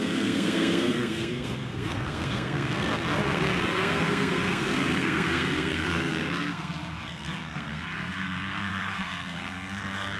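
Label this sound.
motocross bike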